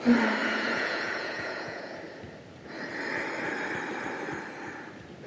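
Deep breathing in and out through the nose close to a microphone, as in a guided relaxation exercise: two long, soft breaths with a short pause about two and a half seconds in.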